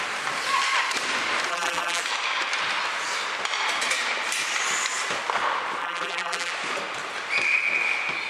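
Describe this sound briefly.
Ice hockey play in an echoing rink: skates scraping the ice, with frequent sharp clacks of sticks and puck, over a constant wash of arena noise and scattered voices calling out.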